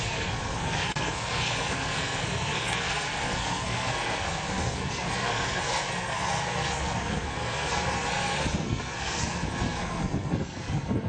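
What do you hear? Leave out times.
Tractor diesel engine running steadily and loudly, a constant mechanical drone.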